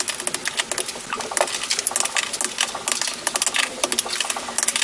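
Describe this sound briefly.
Rapid, irregular clicking and tapping of ratchet wrenches and hand tools on engine metal, over a faint steady low hum.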